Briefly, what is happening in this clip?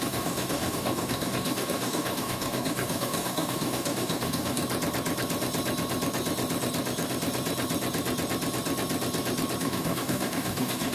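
CNY portable embroidery machine stitching a design, its needle mechanism giving a fast, steady rattle of stitches as the hoop moves. This is a test run of a machine brought in dead after power cuts.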